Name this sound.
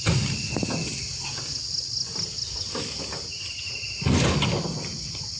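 insects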